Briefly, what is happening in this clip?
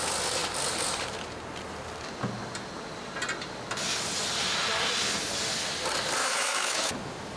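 Factory workshop noise: bursts of hissing and rubbing, mechanical in character, of uneven length, starting and stopping abruptly several times.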